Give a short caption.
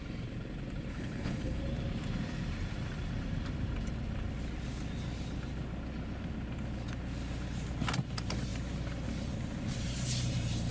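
Car driving slowly along a rough farm track, heard from inside the cabin: a steady low rumble of engine and tyres.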